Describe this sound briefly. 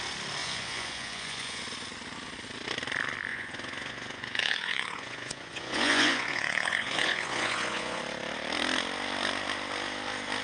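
Motocross dirt bike engines running hard around a dirt track, the revs rising and falling in repeated swells as the bikes accelerate and back off.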